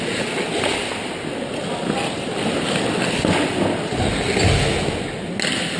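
Ice hockey play at close range: skate blades scraping and carving on the ice. About three seconds in comes a sharp clack from a shot on the puck, and a second sharp knock about five seconds in.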